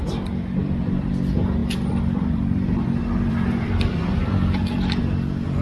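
Street traffic close by: car engines running with a steady low hum, and a few faint clicks.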